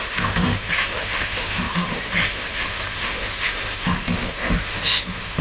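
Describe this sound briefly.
Tomato and pepper sauce sizzling in a pot while a black slotted spatula stirs it, with a steady frying hiss and frequent short scrapes and taps of the spatula against the pan.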